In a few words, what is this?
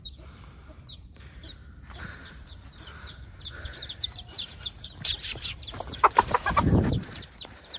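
rooster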